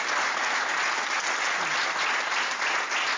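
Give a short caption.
Audience applauding steadily, the even clatter of many hands clapping.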